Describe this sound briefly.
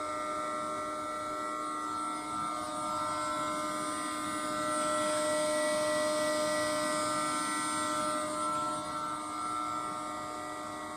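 CNC router spindle motor running steadily at about 18,000 rpm, a steady whine that finishes rising in pitch in the first moment as the spindle reaches speed.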